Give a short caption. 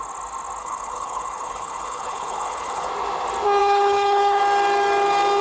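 A WAP4 electric locomotive hauling a passenger express approaches at speed with a rising rumble.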